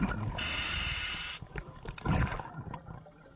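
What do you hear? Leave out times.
A scuba diver breathing through a regulator underwater.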